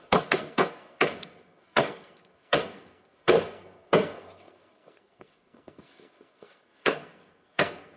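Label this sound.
hammer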